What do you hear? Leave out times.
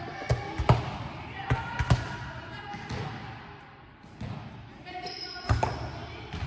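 A volleyball thudding again and again, bounced and hit on a gym floor: a series of sharp thuds at uneven intervals, ringing in a large hall, with faint voices in the background.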